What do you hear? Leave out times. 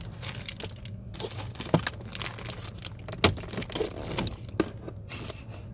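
Plastic clicks, knocks and rattles of a car's glove box being opened and dropped down and its cabin air filter cover unclipped.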